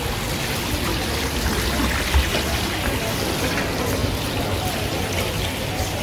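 Steady outdoor ambience: an even rushing hiss like running water, with faint voices and a low rumble underneath.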